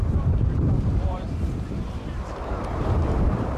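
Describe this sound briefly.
Boeing F/A-18C Hornet fighter jet flying overhead, its twin F404 turbofan engines making a loud, continuous jet roar. The noise swells and fades in waves as the aircraft manoeuvres.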